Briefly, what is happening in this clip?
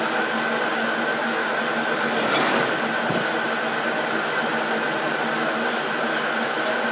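Metal lathe running steadily while a single-point tool cuts an A-section V-belt groove into a spinning pulley, curling off metal chips.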